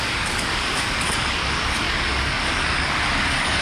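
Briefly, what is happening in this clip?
Downtown traffic on wet, slushy streets: a steady hiss of tyres on wet pavement that swells several times as cars pass.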